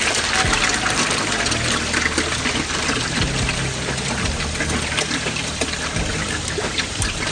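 Water pouring and trickling steadily into an IBC fish tank of a recirculating system, with a faint low hum underneath.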